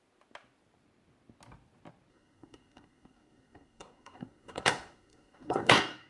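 Locking pliers (vise grips) working a stiff screw in a plastic toy hull: faint scattered clicks and creaks as the screw is turned, then two louder clacks about four and a half and five and a half seconds in as the pliers are released and lifted off the screw head.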